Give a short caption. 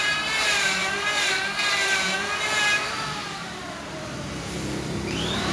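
Electric hand planer running as it shaves a solid trembesi (monkeypod) wood slab: a high motor whine that wavers with each pass.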